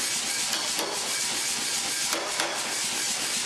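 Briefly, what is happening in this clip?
Hand hammer striking red-hot steel held on a vise-mounted anvil block, in short bursts of quick blows with pauses between them. A steady background roar runs underneath.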